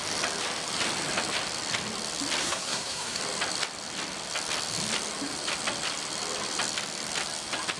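Automated packaging-line machinery running: a steady mechanical noise from the GEA PowerPick's conveyors and pneumatic pick-and-place unit, with frequent irregular clicks and clacks.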